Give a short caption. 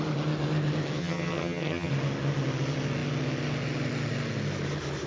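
Red International Harvester pulling tractor's diesel engine running hard under load as it drags the weight sled.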